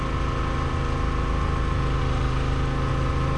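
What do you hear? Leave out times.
Small gasoline engine of a Graco line striper running steadily.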